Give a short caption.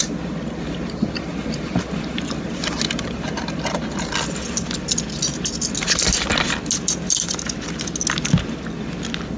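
Scattered clicks, taps and scrapes of food being handled.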